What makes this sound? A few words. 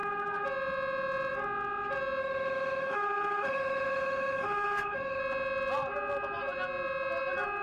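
siren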